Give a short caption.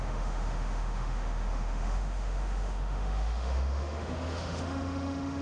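International DT466 7.6 L inline-six diesel in a 1991 International 4900 dump truck, running with a deep steady drone.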